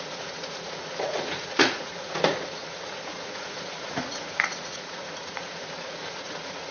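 Onion paste frying in oil in a kadai, with red chili powder just added: a steady sizzle broken by a few sharp clicks and pops.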